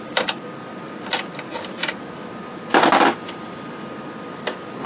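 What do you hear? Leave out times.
A nut driver backing quarter-inch sheet-metal screws out of a galvanized steel chassis plate: scattered metal-on-metal clicks and scrapes.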